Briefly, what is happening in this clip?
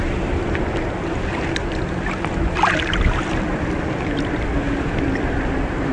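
Steady low wind and water noise on open shallow water.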